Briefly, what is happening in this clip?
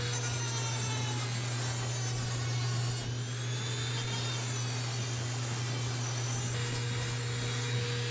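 Mini drill driving a thin cutoff wheel through a flexible shaft at high speed, cutting the edge of a resin-bonded paper board.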